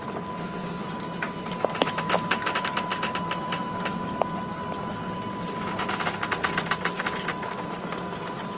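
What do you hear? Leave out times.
Ship's bridge.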